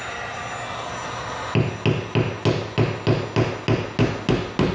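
Hammer tapping a wooden shim wedge down behind a granite backsplash, about three even blows a second starting nearly two seconds in, driving the wedge deeper to split the backsplash away from the wall. Before the blows, the steady blowing of a heat gun, which stops as the hammering begins.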